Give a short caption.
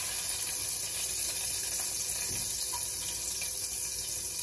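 Hamburger grease sizzling steadily in a hot cast iron skillet as browned patties are lifted out.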